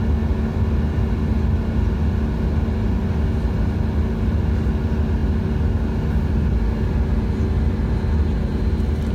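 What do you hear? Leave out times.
Airliner cabin noise during the climb after takeoff: a steady low rumble of jet engines and airflow heard from inside the cabin, with a few faint steady hum tones above it.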